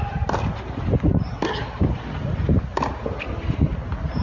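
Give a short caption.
Tennis rally.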